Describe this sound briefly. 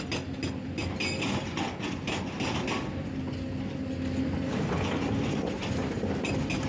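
Hyundai crawler excavator's diesel engine running with a fast, even beat while it digs and loads rock.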